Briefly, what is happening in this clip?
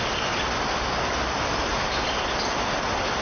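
Grey-streaked flycatcher giving faint, thin, high notes now and then, over a steady high-pitched insect drone and a constant background hiss.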